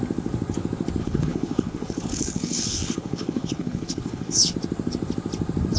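Vehicle engine idling with a steady, rapid low throb.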